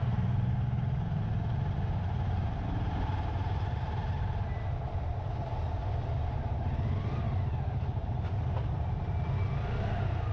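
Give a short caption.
Steady drone of a motorcycle engine with road noise, heard from on board while riding in dense city traffic, other motorbikes and cars running close by.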